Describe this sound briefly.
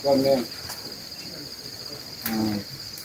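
Steady high-pitched chirring of insects throughout. Three short snatches of quiet talk break in.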